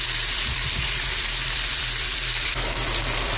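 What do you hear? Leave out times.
Pork strips and onions frying in a skillet: a steady sizzling hiss.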